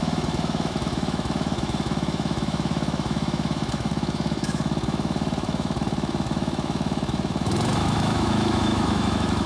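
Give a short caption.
1989 Dynamark 11/36 lawn tractor's 11 hp engine running steadily.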